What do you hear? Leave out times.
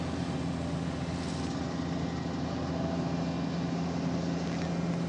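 Vögele Super 1800-3 tracked asphalt paver's diesel engine running steadily with a constant low hum.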